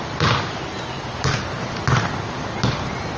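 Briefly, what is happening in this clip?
Soccer ball being kicked and bouncing on street pavement.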